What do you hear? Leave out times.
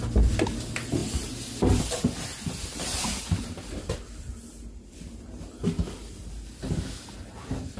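Several sharp knocks and thumps.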